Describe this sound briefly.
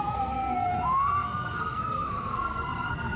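A fire rescue truck's siren wails as it moves away.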